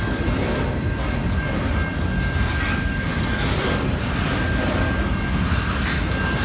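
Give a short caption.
Double-stack intermodal freight train rolling past: a steady rumble and clatter of the well cars' wheels on the rails, with a thin steady high tone above it.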